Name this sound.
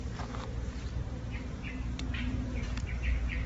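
bird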